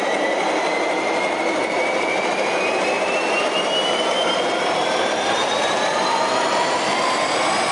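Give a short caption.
A 3000-plus horsepower locomotive diesel engine running with its valve covers open, the valve train working in full view.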